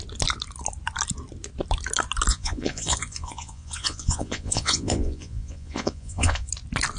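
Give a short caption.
Close-miked mouth sounds of chewing soft, fudgy planet chocolate rolled around in the mouth: many irregular sharp, wet clicks of lips and tongue.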